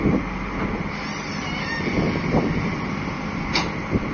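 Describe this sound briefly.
JCB 3DX backhoe loader's Kirloskar diesel engine running steadily under load while the backhoe digs.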